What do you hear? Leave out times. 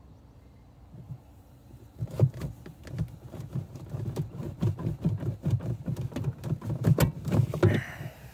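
A heavy rubber-jacketed RV shore power cord being handled and dragged out of its storage compartment: a dense run of rubbing, scraping and knocking against the metal junction box and the hatch edges.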